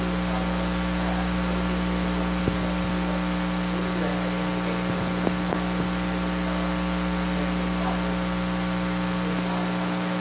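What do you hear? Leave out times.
Steady electrical mains hum on the recording.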